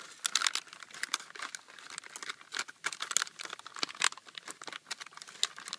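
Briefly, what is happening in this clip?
Brown MRE pouch crinkling as hands handle it and work it open, a quick irregular run of sharp crackles.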